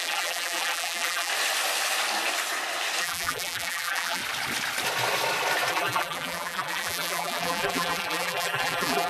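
Water gushing steadily out of the open end of a PVC pipe and splashing down into a trough. The rush grows fuller and deeper from about three and a half seconds in.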